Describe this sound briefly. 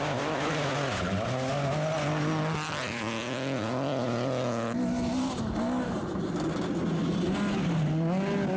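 Several rally cars driven hard along a gravel stage one after another, their engines revving up and falling back through quick gear changes, with the tyres scrabbling on loose gravel.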